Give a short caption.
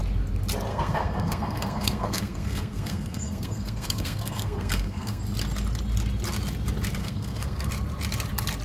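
Puppies suckling at their mother's teats: a dense run of small wet sucking and smacking clicks, with a few brief pitched squeaks among them, over a low steady hum.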